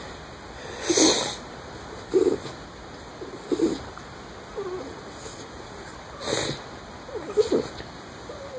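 Miniature schnauzer's labored breathing near death: each breath carries a short, soft moan, coming about once every second or so, with a couple of louder breathy rushes.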